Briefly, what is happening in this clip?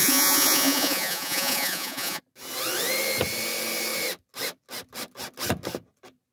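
Makita cordless drill-driver pre-drilling pilot holes into a wooden frame, in three runs of the motor.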